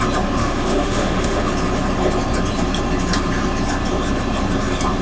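Steady low background hum and hiss, with a few faint light clicks scattered through.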